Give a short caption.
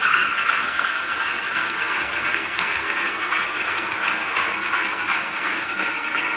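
Model trains running on layout track: a steady mechanical running noise of small wheels and motors, with a few faint clicks.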